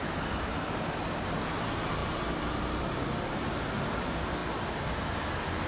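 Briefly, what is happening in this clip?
Airbus A330-243 with Rolls-Royce Trent 700 turbofans at climb-out thrust: a steady jet rumble as the airliner climbs away.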